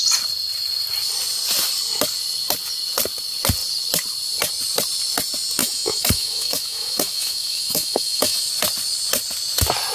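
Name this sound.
tool strikes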